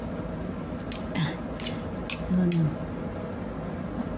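Metal chopsticks and a spoon clinking and scraping against a cast-iron skillet as noodles are lifted and mixed: a few sharp clicks in the first half. A short low hum about two and a half seconds in is the loudest sound.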